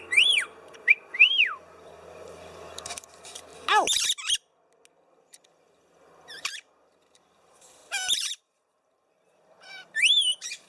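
Pet lorikeets calling in several short bouts: quick rising-and-falling whistled notes and shrill screeches, the loudest screech about three and a half seconds in, with quiet gaps between.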